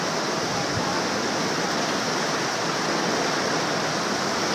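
Heavy rain pouring down in a storm: a steady, unbroken rush of falling water.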